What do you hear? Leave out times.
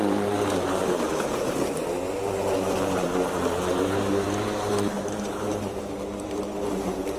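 Greenworks electric lawn mower running as it is pushed through grass, its motor hum wavering gently in pitch under the changing load of the cut.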